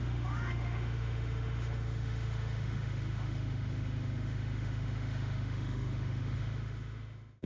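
Small engine of an ATV running at a steady speed, a loud even hum that does not change pitch and fades out near the end.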